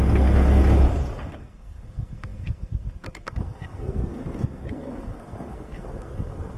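Safari vehicle's engine idling steadily, heard up close at the front grille, cutting off about a second in. Afterwards quiet bush sound with a faint, steady, high-pitched insect buzz and a few scattered clicks.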